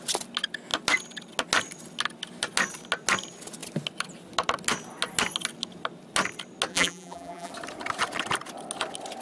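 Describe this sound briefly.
Steel tip of a flathead screwdriver struck repeatedly against the steel push-on retaining ring on a lawn mower wheel's axle.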